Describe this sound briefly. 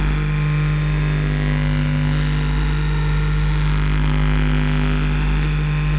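Steady electrical mains hum with its stacked overtones.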